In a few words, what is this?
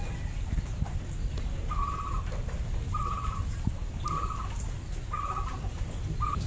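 bird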